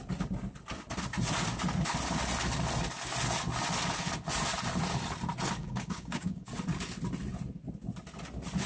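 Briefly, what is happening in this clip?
Handheld garment steamer hissing against a fabric curtain panel, steaming out a crease; the steam comes in uneven surges.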